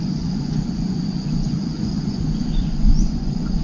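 Open-air field ambience: insects trilling steadily at a high pitch, a few faint bird chirps, and a low rumble with a brief bump about three seconds in.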